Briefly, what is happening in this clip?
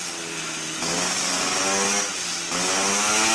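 Air-cooled two-stroke Aprilia SR scooter engine with a Malossi kit and a 24 mm PWK flat-slide carburettor, running on a rolling-road dyno.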